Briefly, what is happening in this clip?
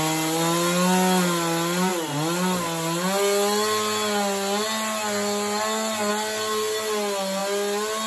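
Gas chainsaw at full throttle cutting through a bundle of sawmill slabs on a dull chain. Its pitch sags and recovers again and again as the chain bites and bogs in the wood.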